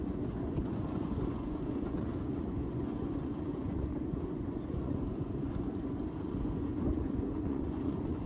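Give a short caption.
An engine running steadily with a constant droning hum over a low rumble.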